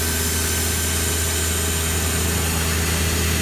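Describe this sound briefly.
Tormach PCNC 770 CNC mill's spindle running at about 4,500 RPM as a four-flute carbide end mill cuts quarter-inch steel plate, with the steady hiss of a Fog Buster coolant mister.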